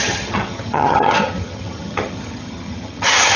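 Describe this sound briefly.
Iron weight plates on a plumbing-pipe yoke squat bar, loaded with about 328 pounds, clank with a short metallic ring as the bar is lifted and set back down during bottom-start squats. There are two clanks.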